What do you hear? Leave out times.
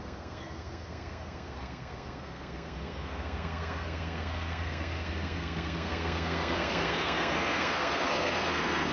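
Lockheed C-130 Hercules four-engine turboprop at takeoff power, a steady low propeller drone over a broad engine roar.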